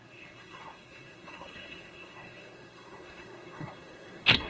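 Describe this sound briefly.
Rubber slingshot being drawn and shot.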